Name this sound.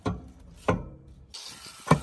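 angle grinder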